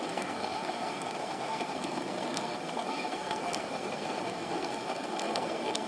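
Steady rumble of a distant ED2T electric multiple unit approaching, with a few faint clicks.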